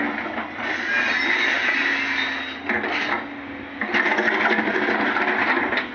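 JCB tracked excavator running, its engine and hydraulics working with a loud, noisy mechanical rattle and hiss, easing off briefly about three seconds in.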